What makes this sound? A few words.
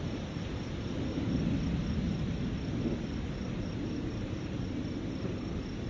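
thunder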